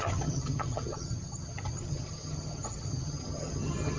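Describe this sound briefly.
Asian elephant eating fruit.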